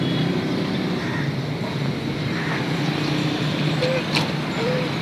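Steady outdoor background hum of distant traffic, with two faint short calls about four and five seconds in.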